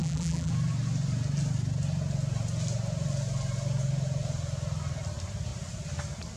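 A motor vehicle engine running steadily with a low rumble, easing off near the end.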